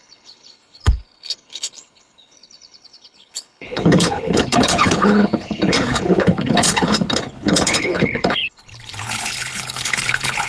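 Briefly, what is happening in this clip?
A thin stream of water running from a miniature hand pump's spout and splashing into a small plastic pool.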